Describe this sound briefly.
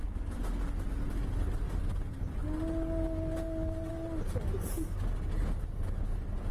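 Steady low engine and road rumble inside a moving bus, loud on the microphone.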